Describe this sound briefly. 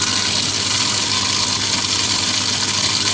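Aquarium water running and bubbling from the tank's filter and aeration: a steady watery hiss over a constant low hum.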